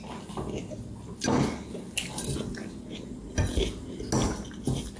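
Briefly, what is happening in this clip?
Metal fork clinking and scraping against a dish while eating salad.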